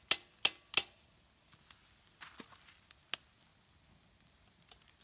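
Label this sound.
metal taps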